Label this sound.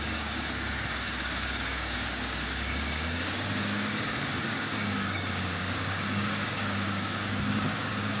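wheel loader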